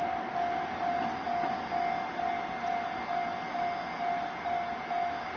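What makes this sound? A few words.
level crossing bell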